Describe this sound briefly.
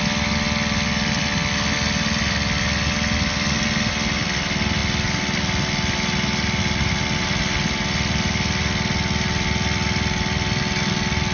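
Small brush-cutter engine converted into a portable water pump, running at a steady speed as it pumps ditch water through a hose.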